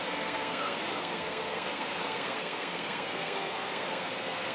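Steady rush of a shallow river rapid pouring over rocks.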